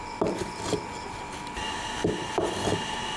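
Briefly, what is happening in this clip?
Bricks being set down and knocked into place across the mouth of a brick oven.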